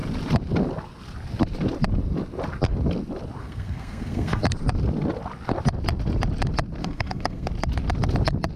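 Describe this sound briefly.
Mountain bike riding down a rocky downhill trail: the tyres rumble over rock and the chain and frame rattle in rapid, irregular clicks, with wind buffeting the microphone.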